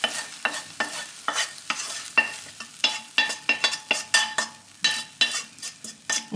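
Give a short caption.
Wooden spoon scraping and knocking against a frying pan as cooked potato filling is scooped out into a pie crust.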